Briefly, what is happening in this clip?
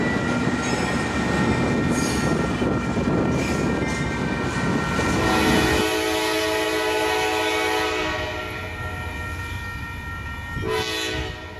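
Freight train cars rumbling past on the rails.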